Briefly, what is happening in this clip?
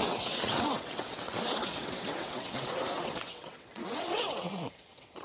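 Zipper on the fabric panels of a Minimal Works V-House L tent, pulled in several long runs with short breaks between them, its pitch swooping up and down with the speed of the pull.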